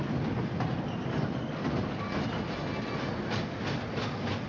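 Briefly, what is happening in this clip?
Small kiddie roller coaster's cars rolling along a steel track with a steady rumbling rattle.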